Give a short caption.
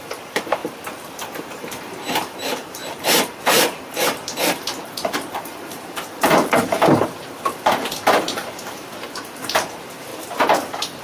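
Hand work on a car's engine accessory belts and their fittings: irregular scrapes, rubs and knocks, some coming in quick clusters, with no engine running.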